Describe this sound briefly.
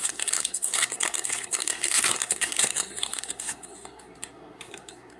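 Foil wrapper of an NBA Hoops Premium Stock trading card pack crinkling and tearing as it is ripped open by hand.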